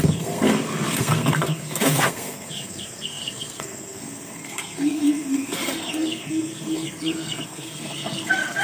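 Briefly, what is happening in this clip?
Crackling and clicking of plastic mesh and cord being handled as the mesh of a fish trap is stitched, with small birds chirping over and over.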